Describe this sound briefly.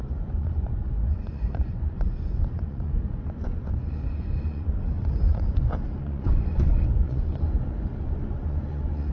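Car cabin noise while driving: a steady low rumble of engine and tyres on the road, with a few faint clicks.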